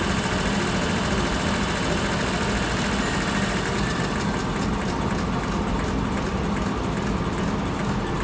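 Induction motor and its coupled load machine running under direct torque control: a steady hum over an even whirring noise.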